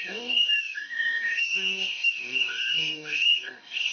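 Many paper party blowers tooting at once: a jumble of overlapping, wavering high whistles, with short lower-pitched tones mixed in among them.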